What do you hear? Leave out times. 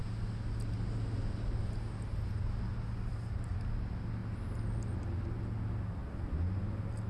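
A steady low engine rumble from a running motor.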